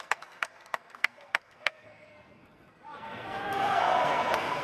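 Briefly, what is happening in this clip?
Live badminton match in an arena: sharp cracks of rackets striking the shuttlecock in quick exchanges, alternating with loud crowd shouting and cheering.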